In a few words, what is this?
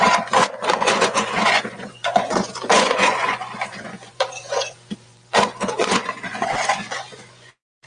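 ice cubes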